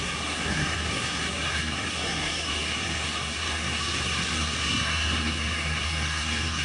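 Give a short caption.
Cessna 208B Grand Caravan's Pratt & Whitney PT6A turboprop running steadily at low power on the ground.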